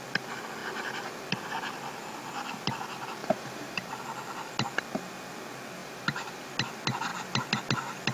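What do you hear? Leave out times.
Stylus writing on a pen tablet.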